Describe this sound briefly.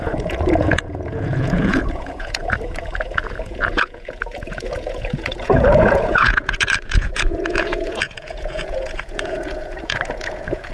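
Underwater ambience picked up by a camera held under the sea: water gurgling and sloshing, with many scattered sharp clicks and crackles.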